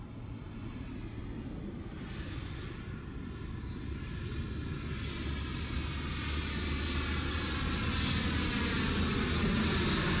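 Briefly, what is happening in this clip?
A steady aircraft-engine noise that grows louder throughout, like a plane approaching.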